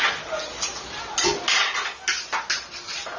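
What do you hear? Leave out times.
An eating utensil scraping and clicking against a plastic bowl of instant noodles as the noodles are scooped up. It comes as a series of irregular sharp knocks.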